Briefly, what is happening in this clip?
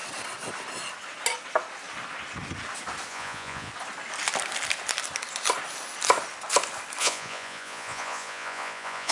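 Kitchen knife slicing a tomato and knocking on a wooden cutting board.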